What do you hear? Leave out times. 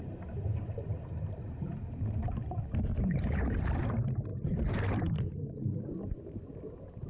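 Underwater scuba sounds.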